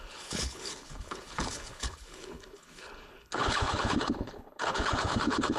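KTM 300 XC-W two-stroke engine being cranked on its electric starter in two bursts of about a second each, a rapid even chugging that stops without the engine catching: the stalled bike is failing to restart. Quieter shuffling and clicks come before the cranking.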